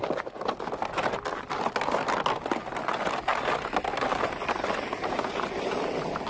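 A car driving slowly past on a snow-covered street, its tyres crunching steadily through the snow.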